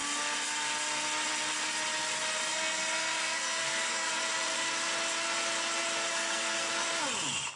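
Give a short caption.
Mr. Coffee multi-grind blade grinder's motor starting at the push of its button and running steadily, its blades chopping whole coffee beans on the coarsest setting.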